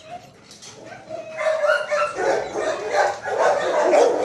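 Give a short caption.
Dogs barking in a shelter kennel.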